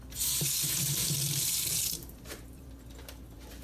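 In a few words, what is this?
water tap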